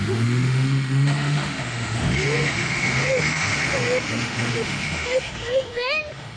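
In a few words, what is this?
SUV engine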